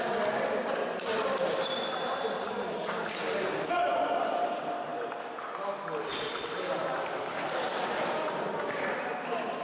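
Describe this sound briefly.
Table tennis balls clicking off bats and tables in rallies at several tables, with people talking in the background.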